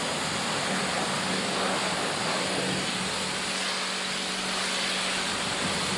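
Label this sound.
machine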